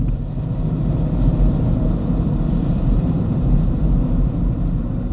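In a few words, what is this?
car engine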